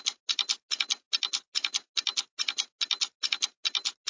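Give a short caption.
Stopwatch ticking.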